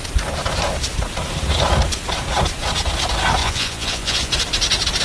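Felt-tip markers drawn across paper in short, quiet scratchy strokes, one letter stroke after another, with a few small clicks.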